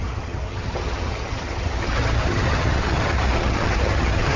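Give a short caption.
Surf from a choppy sea washing in over the sand in the shallows.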